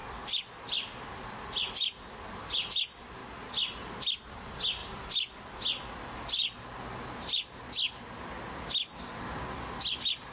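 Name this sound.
house sparrow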